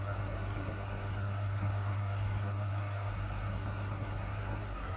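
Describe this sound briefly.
Vintage military vehicle's engine running steadily.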